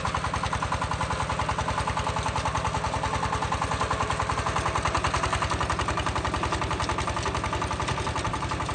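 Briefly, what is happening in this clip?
Walk-behind two-wheel power tiller's single-cylinder diesel engine running steadily under load with a fast, even chug, driving a rear rotary tiller through the soil.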